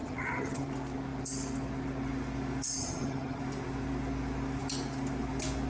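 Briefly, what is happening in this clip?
Scattered clinks and knocks of dishes and utensils on a kitchen counter as bowls of noodles are plated, over a steady low hum.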